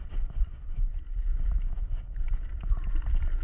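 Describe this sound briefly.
Downhill mountain bike ridden fast over rocky dirt trail: wind rumbling on the camera microphone over the constant rattle of the bike and tyres on rock and dirt. A few sharp knocks come from hard hits on rocks.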